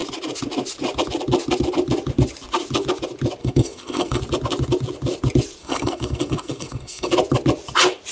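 Pen writing block capitals on paper: a quick run of short, irregular scratchy strokes, with one louder stroke near the end.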